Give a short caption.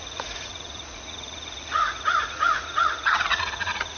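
Osceola wild turkey gobbling.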